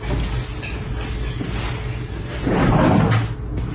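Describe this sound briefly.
Mealtime kitchen clatter.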